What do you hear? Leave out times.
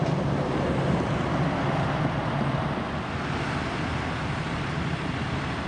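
Fire trucks' engines running at idle with street traffic noise, a steady low rumble with no siren or horn, broken by a few abrupt cuts between shots.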